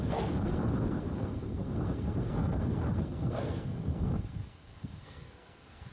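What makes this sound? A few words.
wind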